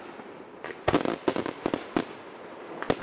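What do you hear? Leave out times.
Fireworks display: aerial shells bursting in a continuous barrage, dozens of sharp bangs at an uneven pace, many falling in quick clusters, over a constant rumbling haze.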